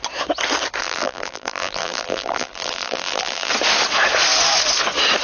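Wet mouth sounds of eating cooked pig intestine: a rapid run of sharp lip-smacks, slurps and chewing clicks. Near the end a high, drawn-out vocal cry begins, rising and then falling in pitch.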